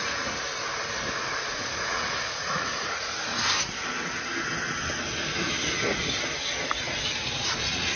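Water spraying with a steady hiss, washing out a solar water heater's glass tubes, with a brief louder gush about three and a half seconds in.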